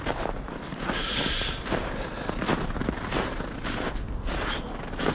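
Footsteps in snow at a steady walking pace, a short step sound roughly every half second to second.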